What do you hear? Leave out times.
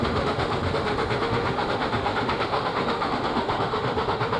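Steam locomotive hauling a train away, its exhaust chuffs coming in a fast, steady rhythm and slowly fading.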